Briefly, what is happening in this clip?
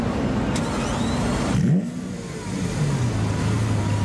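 Lamborghini Aventador LP700-4's V12 engine idling.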